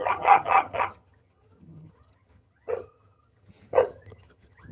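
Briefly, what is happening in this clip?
Young puppy whining and yelping in short, high cries.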